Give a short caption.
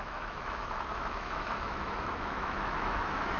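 Steady outdoor rushing noise that grows slowly louder.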